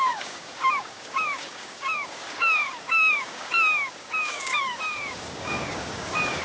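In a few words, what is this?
bird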